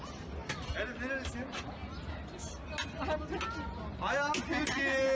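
Voices of people talking, with a few sharp metal clinks from a Turkish Maraş ice-cream vendor's long metal paddle striking the steel tubs of dondurma. A loud, drawn-out voice comes near the end.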